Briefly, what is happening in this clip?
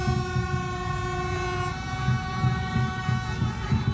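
Many horns held and sounding together in a steady, overlapping din, some warbling, over the constant running of a dense crowd of motorbike engines.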